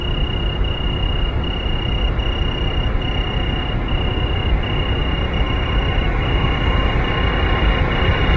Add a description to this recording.
different angle, almost binaural, trains passing, (Sony PCM D50, Primo EM172)